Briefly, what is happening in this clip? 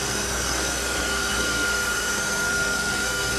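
4-axis CNC machining centre drilling the oil hole into the top side of a Rover V8 cylinder head: a steady high spindle whine over a hiss of coolant spray.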